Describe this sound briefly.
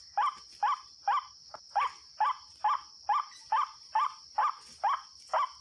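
White-breasted waterhen (ruak-ruak) calls played as a lure through a small horn loudspeaker.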